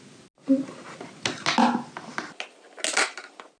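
Thin plastic container lid being handled and worked, giving a few sharp plastic clicks and crackles, the loudest near the middle and about three seconds in.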